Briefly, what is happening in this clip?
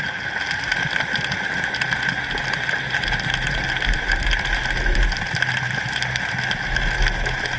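Underwater sound picked up by a camera in its waterproof housing.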